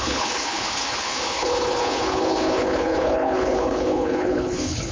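Diesel locomotive air horn sounding one long steady chord for about three seconds, starting after a rush of noise, with the low rumble of the moving train underneath.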